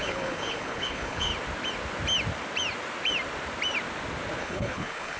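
Alpine marmot alarm whistles: a series of short, sharp whistled calls, about two a second, that stop about three and a half seconds in, over the steady rush of a mountain stream.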